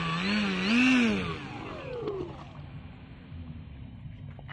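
Electric motor and air propeller of a radio-controlled airboat whining as the throttle is blipped. The pitch rises and falls about three times, then winds down about one and a half seconds in. It runs lower and quieter, then revs up again near the end.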